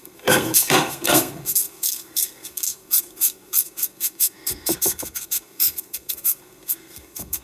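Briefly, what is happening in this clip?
Graham cracker crumbs sliding out of a plastic food processor bowl into a parchment-lined glass pie dish.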